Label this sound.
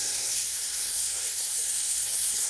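hot air gun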